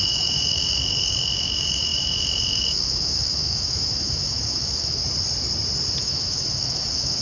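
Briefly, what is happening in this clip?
Crickets and other field insects trilling in a steady chorus.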